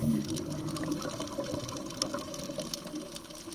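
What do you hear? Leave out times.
Scuba divers breathing through their regulators underwater: exhaled air bubbling out in gurgling bursts.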